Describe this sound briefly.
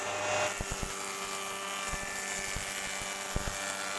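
Spindle moulder running steadily with a humming whine while a board is fed by hand past its cutter, with a few short dull knocks.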